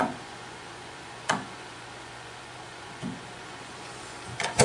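Single-pole wall toggle switch clicking as it is flipped, two sharp clicks about a second and a half apart and a fainter one later, switching a split duplex outlet's lower receptacle on and off. A cluster of louder knocks and clatter near the end.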